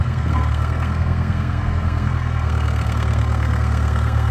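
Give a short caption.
Case 580K backhoe's four-cylinder diesel engine running, its note shifting up and down several times as the backhoe boom and bucket are worked. A few short sharp knocks sound over it.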